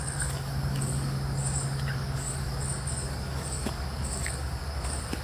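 Insects chirping in short, high-pitched pulses, about two a second, over a steady low hum.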